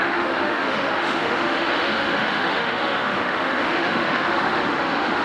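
Jet airliner engines running, a loud, steady rush of noise with a low, even hum underneath.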